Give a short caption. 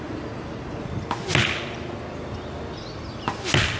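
Three arrows from a compound bow striking a TM50 foam FITA target mat, each a sharp thud.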